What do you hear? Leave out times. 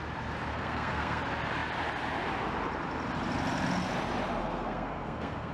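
Tracked demolition excavator's diesel engine running steadily under load.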